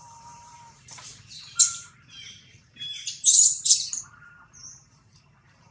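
Newborn macaque infant crying in shrill, high-pitched squeals, in several bursts with the loudest about three and a half to four seconds in: the distress cries of a baby held by a female that is not its mother.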